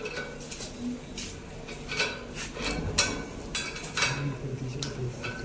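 Irregular sharp metal clicks and clinks of a cylinder wrench working the brass valve and regulator on an oxygen cylinder as the valve is turned shut.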